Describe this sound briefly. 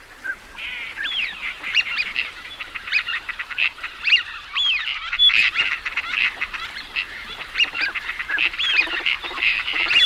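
A flock of teal ducks calling: a dense, continuous chorus of many overlapping short, high-pitched calls.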